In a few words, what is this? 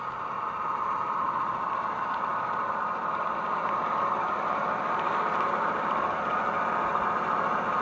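model train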